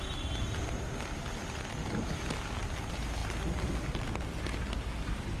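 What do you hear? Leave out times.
City street in the rain: motor vehicles running in slow traffic on a wet cobbled street, a steady low rumble of engines and tyres under a hiss of rain, with scattered faint ticks and spatters.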